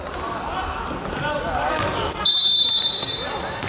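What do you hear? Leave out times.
Live basketball game sounds echoing in a gym: a ball bouncing on the hardwood floor, short high squeaks, and players' and spectators' voices.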